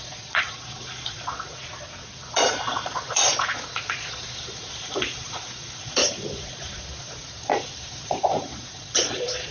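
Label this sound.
frying oil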